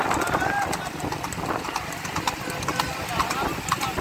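Horse hoofbeats clattering quickly on a paved road as horse carts race, with men's voices shouting over a steady low rumble.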